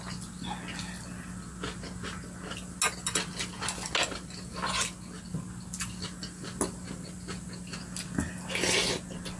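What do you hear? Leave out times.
Spoons and chopsticks clicking and scraping against ceramic bowls as two people eat, with chewing sounds in between.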